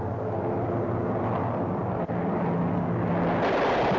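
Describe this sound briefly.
A single-engine fighter's piston engine running loud in a dive, its pitch gliding up and down, with several abrupt cuts in the sound.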